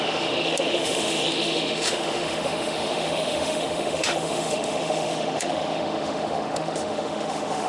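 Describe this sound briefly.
A boat engine idling steadily: a constant low hum made of several unchanging tones. A few sharp ticks are scattered through it.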